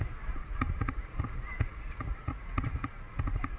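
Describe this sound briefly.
Irregular rattling knocks and bumps from a bicycle-mounted camera jolting over a rough dirt path, over a low rumble, with crowd voices in the background.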